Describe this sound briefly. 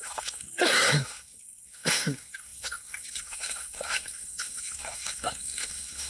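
Hands digging in wet mud and shallow water: quiet squelching.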